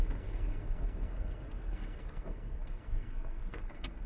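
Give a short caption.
Car with a load of palm fruit driving slowly up a ramp under light throttle, heard from inside: a steady low engine and road rumble with a few scattered knocks.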